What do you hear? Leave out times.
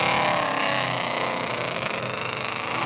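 Big GMC mud truck's engine running hard at high revs, steady, as it plows through a mud bog pit.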